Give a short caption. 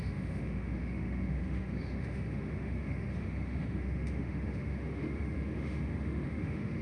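Cabin noise inside a Class 172/0 Turbostar diesel multiple unit pulling away from a stop: a steady rumble from the underfloor diesel engine and the wheels on the track.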